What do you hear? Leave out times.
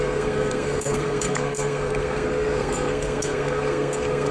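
Hot frying oil in a kadhai crackling faintly, with scattered sharp pops at irregular intervals, over the steady hum of an induction cooktop.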